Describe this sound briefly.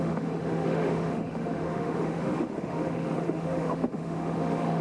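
A harbour ferry's engines running with a steady drone, over wind and water noise on the open deck.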